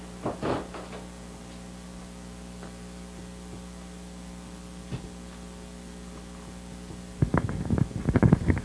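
Steady electrical mains hum with a few faint clicks, then a cluster of rustling and knocks close to the microphone in the last second and a half.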